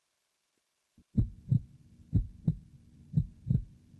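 Heartbeat sound, three lub-dub beats about a second apart, starting after about a second of silence, over a faint steady low hum.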